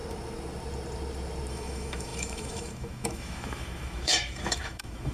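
Tap water running in a thin stream into a stainless steel mixing bowl, a steady pouring sound with a faint ringing tone, shut off about two and a half seconds in. A single sharp metal clink follows near the end.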